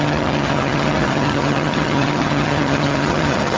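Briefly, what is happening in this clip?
New Holland tractor's diesel engine running steadily under load, driving a rear-mounted rototiller that churns through the soil.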